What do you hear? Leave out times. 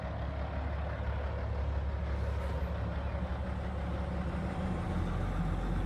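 Heavy diesel engine of a Peterbilt dump truck approaching, passing close by and pulling away.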